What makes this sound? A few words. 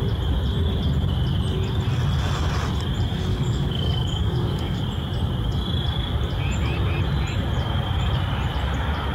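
cricket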